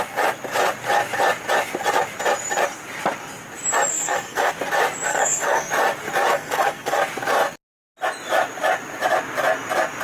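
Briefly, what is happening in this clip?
A half coconut being scraped hard against a hand coconut grater over a clay pot.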